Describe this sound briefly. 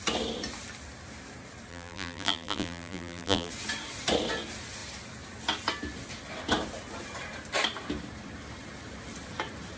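Food frying in two woks on gas burners, a steady sizzle from chopped long onion stir-frying in one and a noodle cake pan-frying crisp in oil in the other. Frequent irregular metal clanks and scrapes of a ladle against the wok are the loudest sounds.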